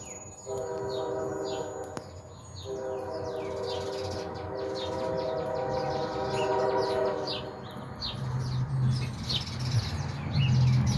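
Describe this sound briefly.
Locomotive air horn blowing in three long blasts.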